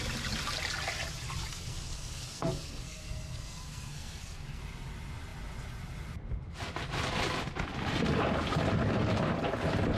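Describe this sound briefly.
Water running from a tap into a container, with two short knocks.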